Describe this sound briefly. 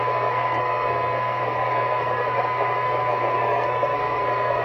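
Thunderpole T800 CB radio's speaker playing a steady test tone nearly buried in receiver hiss, with a low hum underneath. The tone is a signal generator's test signal of only a fraction of a microvolt, near the limit of the receiver's sensitivity, while the front-end coils are being tuned.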